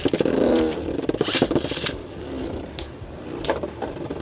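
Beyblade spinning tops whirring and scraping across a plastic stadium floor, with a buzzing whir in the first second. Three sharp clacks follow, about two, three and three and a half seconds in, as the tops strike each other.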